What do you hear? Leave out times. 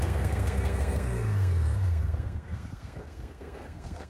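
Taiga Varyag 550 V snowmobile's engine running, heard from the seat.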